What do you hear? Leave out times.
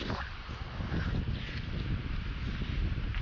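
Wind buffeting the microphone with a heavy, uneven low rumble, over the crunch of footsteps on a wet sand-and-pebble beach.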